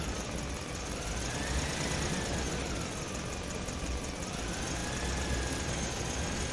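An engine running with a steady low rumble and a faint whine that slowly rises and falls in pitch.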